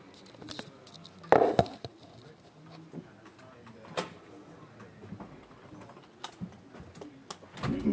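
Handling and movement noises: scattered clicks and knocks, with a loud thump about a second in and a burst of rustling near the end.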